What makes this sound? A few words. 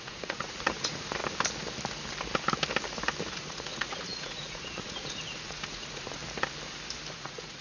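birds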